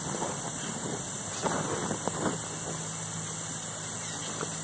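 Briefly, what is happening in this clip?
Steady high-pitched drone of insects.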